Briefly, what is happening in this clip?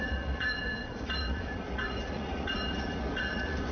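Diesel freight locomotives passing close by.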